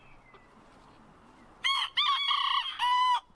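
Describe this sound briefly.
Serama bantam roosters crowing.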